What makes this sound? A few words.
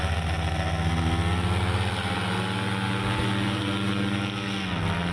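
paramotor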